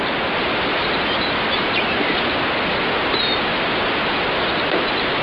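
Two sharp clicks about five seconds apart, from the toggle switches of a home-built remote-control rocket launcher box being flipped, over a faint steady hiss.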